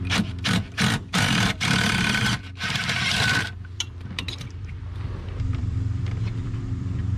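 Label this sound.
power tool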